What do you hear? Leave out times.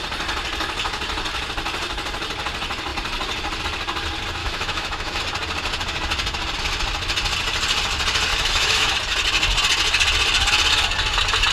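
Mine-train roller coaster running on its track and climbing a chain lift hill, with a continuous rapid mechanical rattling and clattering.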